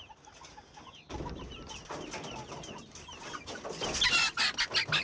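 Chickens clucking, softly at first, then louder and busier from about four seconds in as a hand reaches into the coop to catch one.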